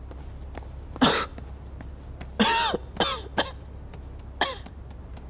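A young man coughing hard in about five separate bursts, choking while eating.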